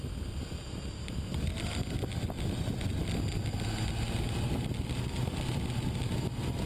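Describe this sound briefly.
Quadcopter's electric motors and propellers spinning.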